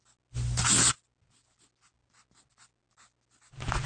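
Pen scribbling on paper: one short scratchy stroke about half a second long, starting about half a second in, followed by a few faint ticks.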